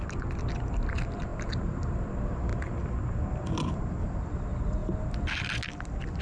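Kitten crunching dry kibble from a paper bowl right at the microphone: clusters of crisp crunches at the start and near the end, with a sparser stretch in between, over a steady low rumble.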